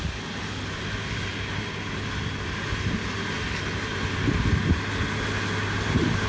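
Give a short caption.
A heavy farm machine's engine running with a steady low hum and rumble.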